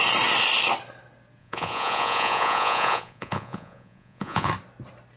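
Aerosol shaving-cream can hissing in two loud bursts as its nozzle is pressed, spraying mostly propellant because the can is nearly empty. A few short clicks follow.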